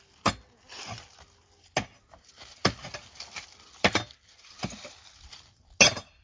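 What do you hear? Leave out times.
Metal-headed digging tool striking and scraping stony ground. Gravelly scraping comes first.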